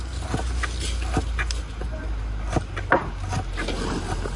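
Hands mixing and squeezing salted shredded cabbage in a steel bowl, with faint rustling and light ticks and one sharp knock about three seconds in. A low steady rumble runs underneath.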